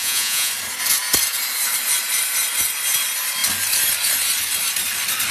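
Angle grinder with an abrasive disc grinding down weld beads on thin steel plate: a steady, harsh grinding hiss, with a couple of brief clicks about two seconds and two and a half seconds in.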